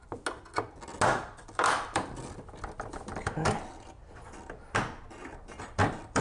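Plastic headlight assembly and its retaining pins being worked into the car's front-end mount by hand: irregular sharp knocks and clicks, the loudest about one and one and a half seconds in.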